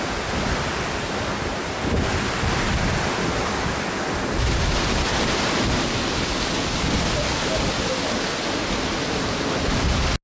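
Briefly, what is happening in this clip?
Waterfall rushing.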